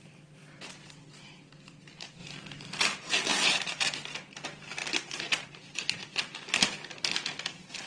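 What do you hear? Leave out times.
Gift wrapping paper being crinkled and torn open by hand.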